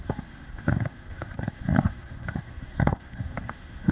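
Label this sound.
footsteps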